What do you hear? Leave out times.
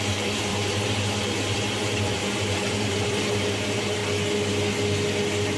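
Steady machine hum over a constant hiss.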